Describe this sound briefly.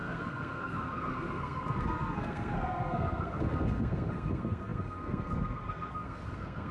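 A siren wailing.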